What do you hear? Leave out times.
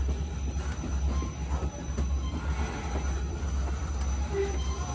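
CSX diesel freight train passing close by.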